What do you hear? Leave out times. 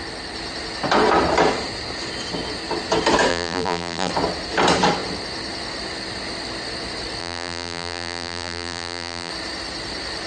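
A handheld butane torch hissing steadily as it lights a log.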